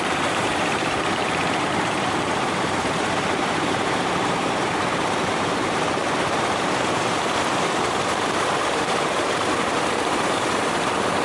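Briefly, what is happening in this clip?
Boat engines running steadily as motorised fishing boats cross open sea.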